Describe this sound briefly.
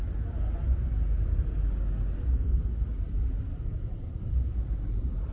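Steady city background noise dominated by a low rumble, with faint voices in the mix.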